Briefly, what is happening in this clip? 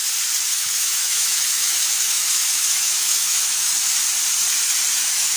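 Small waterfall spraying and splattering down a rock face.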